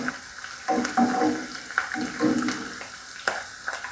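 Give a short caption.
Chopped ginger, garlic, green chilli and curry leaves sizzling in hot coconut oil with mustard and fenugreek seeds while being sautéed. A wooden spatula scrapes and clicks against the pot now and then. The sizzle fades gradually over the stretch.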